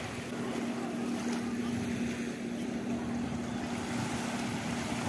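Steady wind noise on the microphone over surf, with a low steady hum underneath.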